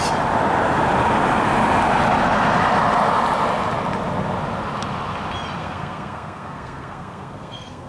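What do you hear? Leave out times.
A road vehicle passing by.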